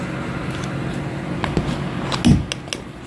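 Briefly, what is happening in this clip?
A steady low hum.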